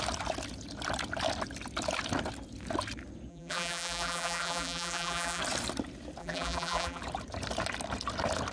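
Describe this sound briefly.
Hands scrubbing peeled daikon radishes in a plastic basin of water.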